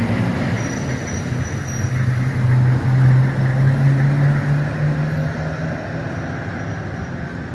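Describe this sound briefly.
Street traffic: a steady hum of car engines and tyres.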